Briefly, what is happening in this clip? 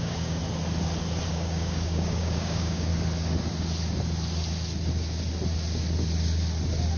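Longtail boat's engine running at a steady cruise, a constant low drone, with wind buffeting the microphone and the wake's spray rushing along the hull.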